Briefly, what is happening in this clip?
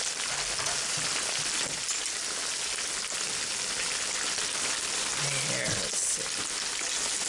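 Breaded cube steaks frying in hot oil in a cast iron skillet: a steady sizzle with fine crackles, and a few light knocks of the fork and spatula in the pan as the steaks are turned.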